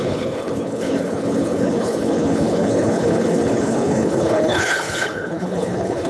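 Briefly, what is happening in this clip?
Heavy hydraulic press deep-drawing steel discs into gas cylinder halves: a steady, loud machine drone with a few sharp metal knocks.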